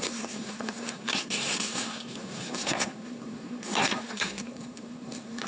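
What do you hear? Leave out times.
Paper being handled: pages of a printed setup guide rustling, sliding and flipping in irregular bursts.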